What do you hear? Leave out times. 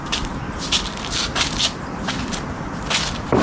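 Footsteps and irregular knocks and thuds on a roof covered in roofing felt as a person walks across it.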